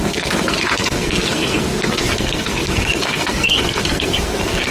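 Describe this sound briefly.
A flock of ducklings peeping, with quick runs of high, rapid peeps.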